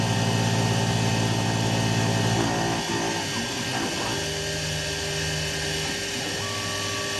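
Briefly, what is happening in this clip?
CNC mini mill cutting an aluminium block with an end mill.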